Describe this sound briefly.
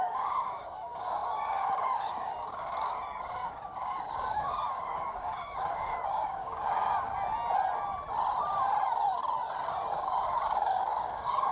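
A large flock of common cranes calling all at once: a dense, continuous chorus of overlapping trumpeting calls.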